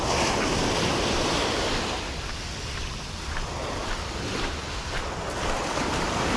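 Small waves breaking and washing up the shore in slow surges, with wind rumbling on the microphone.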